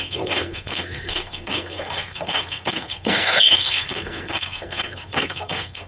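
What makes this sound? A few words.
spray bottle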